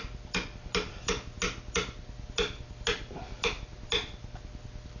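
Small brass-headed hammer tapping a 3/16-inch roll pin into the cross-hole of a steel tubular lathe chuck key: about ten sharp metal taps, two to three a second, that stop near the end.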